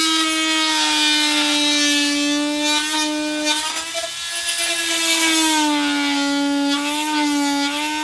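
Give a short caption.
Corded handheld power tool working the wooden edge of a van's step. It runs with a strong, high motor tone whose pitch wavers and sags as it works.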